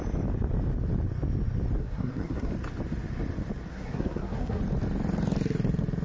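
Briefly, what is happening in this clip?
Motorcycle engine running steadily while riding along a rough, cracked concrete road, with wind rumbling on the microphone.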